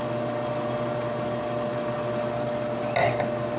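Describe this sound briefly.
A person quietly drinking stout from a stemmed glass over a steady electrical hum.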